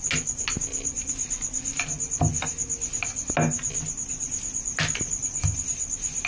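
A wooden rolling pin works naan dough on a marble rolling board, giving scattered knocks and clicks, the sharpest two about three and five seconds in. A cricket trills steadily throughout.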